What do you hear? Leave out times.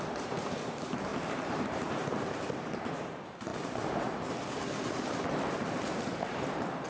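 Paintball markers firing fast strings of pops from several players at once, with shots hitting bunkers.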